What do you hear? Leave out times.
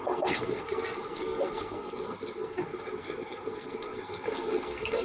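Strawberries and sugar simmering faintly in a nonstick pan as a spatula stirs and mashes the fruit. There are a few soft pops and taps.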